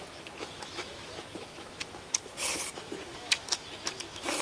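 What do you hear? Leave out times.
Eating with chopsticks from a rice bowl.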